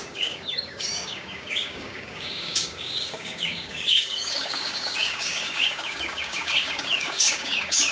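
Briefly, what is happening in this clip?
Many small birds chirping and twittering, a dense run of quick overlapping chirps.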